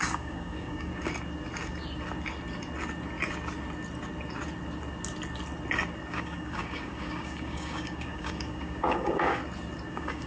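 A person biting and chewing a crisp air-fried jicama fry, with small crunching clicks over a low room hum. A louder double sound comes about eight and a half seconds in.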